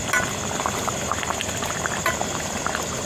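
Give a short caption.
Chicken curry bubbling in a large steel pot.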